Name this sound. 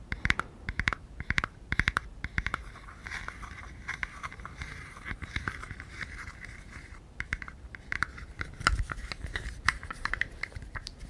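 fingers scratching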